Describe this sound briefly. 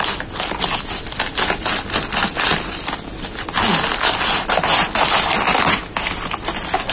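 White plastic courier mailer bag crinkling and rustling in irregular bursts as it is handled, cut open with scissors and the box slid out of it.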